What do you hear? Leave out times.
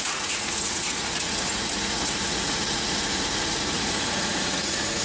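Liebherr R 950 Demolition long-reach excavator's diesel engine running steadily while its tool works the upper floors.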